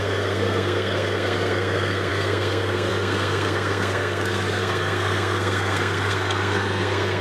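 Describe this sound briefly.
Truck-mounted borewell drilling rig running steadily under load while drilling a bore: a loud, continuous machine drone with a strong low hum and a slowly wavering higher tone.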